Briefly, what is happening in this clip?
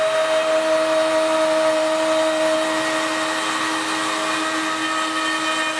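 CNC router's spindle motor running with a steady high whine as the gantry moves it across the plywood spoilboard, milling a thin reference line with a fine bit.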